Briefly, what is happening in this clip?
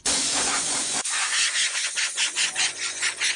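Compressed air hissing from the blow gun of a Nu-Air Super Squirrel portable mini compressor, blasting dust out of an outdoor air-conditioning unit's condenser fins.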